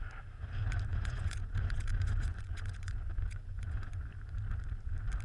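Strong wind buffeting the camera's microphone on an open beach: a deep, uneven rumble, with scattered sharp clicks and a hiss over it.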